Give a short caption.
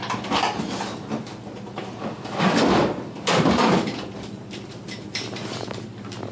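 Plastic dog-door flap knocking and rattling as a large dog squeezes its body through the small opening, with scuffs and clicks from its paws on the tile floor.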